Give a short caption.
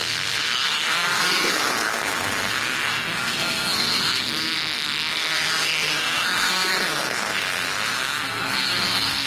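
Small model diesel engine of a 1950s-style rail racing car running at high revs, its whine rising and falling in pitch over and over as the car laps past on the track.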